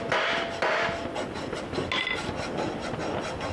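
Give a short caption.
Hammer striking the red-hot end of a new axle in a cast iron caster wheel, upsetting it so it won't pull back out.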